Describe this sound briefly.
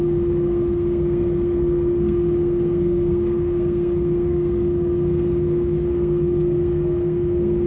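Airbus A320 jet engines at taxi power heard inside the cabin: a steady drone with one strong constant tone over a low rumble.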